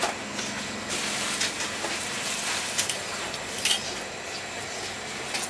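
A large trevally being handled on a wooden chopping block: a few sharp knocks and clicks over a steady noisy background.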